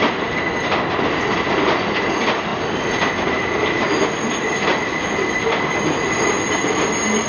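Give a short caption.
R160 subway cars rolling slowly around a tight curve, their wheels squealing in several long, high-pitched tones over a steady rumble, with wheel clicks over the rail joints.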